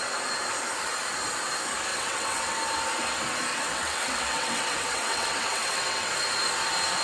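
Model train running on the layout's track: the steady whir of its electric motor and wheels on the rails, growing louder in the last few seconds as the red diesel locomotive and its coaches come closer.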